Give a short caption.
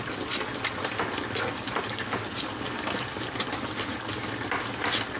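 A fork mashing soft roasted eggplant on a plate.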